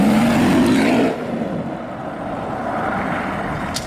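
BMW Z4 engine accelerating, its note rising. About a second in, it cuts to a quieter, steadier sound of the car driving.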